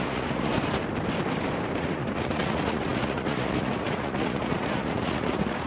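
Wind buffeting the microphone of a camera on a moving vehicle, a steady rushing noise over the vehicle's road and traffic noise.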